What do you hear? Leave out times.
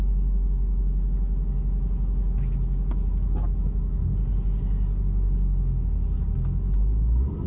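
Steady low drone of a car's engine and tyres heard from inside the cabin while driving.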